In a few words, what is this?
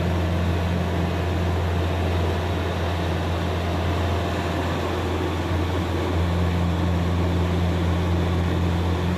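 combine harvester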